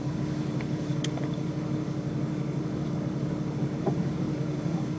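Car engine and road noise heard from inside the cabin as the car drives slowly on a snow-covered street, a steady hum with a constant tone. A light click about a second in.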